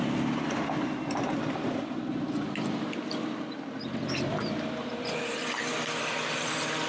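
A Volkswagen Vanagon's engine running steadily at low revs, with a few faint ticks over it.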